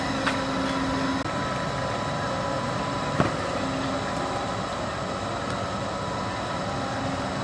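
Fire truck's engine running steadily while it works the aerial ladder and water pump, with two sharp pops, one shortly after the start and one about halfway through.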